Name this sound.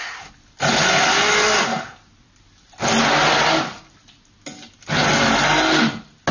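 blender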